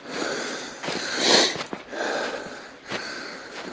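A man breathing hard and noisily close to the microphone while climbing on foot, about four breaths a second or so apart, the one about a second and a half in the loudest.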